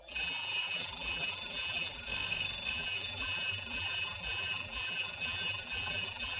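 Sharpening machine's motor running and its fine 20/14 (about 1000 grit) diamond wheel grinding the edge of a round slicer knife during the finishing pass, starting just under half a second in. A steady hum under a scraping hiss that pulses about twice a second.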